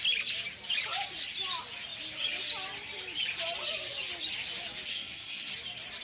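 A flock of budgerigars chattering: many short chirps and warbling calls overlapping continuously.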